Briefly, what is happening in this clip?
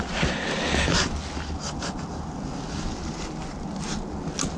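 Intermittent clicks, clinks and rustling as a Garrett metal detector is handled and its shaft adjusted shorter, plastic and metal parts knocking together.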